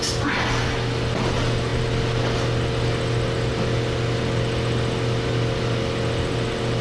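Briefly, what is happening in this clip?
Steady mechanical hum of room equipment, with a few brief faint clicks and knocks.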